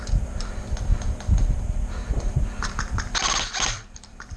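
Airsoft gun firing two short, rapid full-auto bursts about three seconds in, a fast string of sharp clicks. Scattered faint clicks of other shots and BB hits are heard around them.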